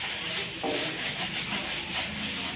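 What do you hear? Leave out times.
A rag scrubbing a motorcycle's front wheel hub by hand, with quick back-and-forth rubbing strokes that go on steadily.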